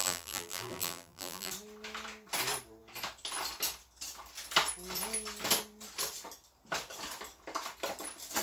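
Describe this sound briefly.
Small metal parts and hand tools clicking, tapping and clinking on a metal workbench while parts are fitted to a moped frame, at times sparse and at times in quick clusters.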